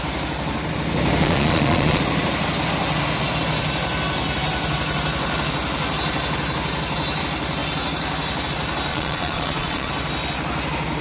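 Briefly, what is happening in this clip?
Home-built band sawmill running steadily while its blade rips a short teak log into boards. The noise swells in three long stretches as the blade works through the wood.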